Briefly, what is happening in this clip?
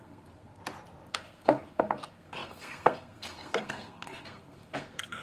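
Metal spoons clinking and scraping against stainless-steel rice bowls and earthenware ttukbaegi pots as rice is scooped out and stirred into soup: a string of irregular sharp clinks.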